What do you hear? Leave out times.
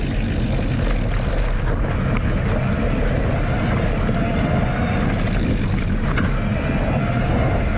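Steady wind buffeting on a bike-mounted action camera's microphone, with knobby mountain-bike tyres rolling over a dirt trail, while riding an electric mountain bike.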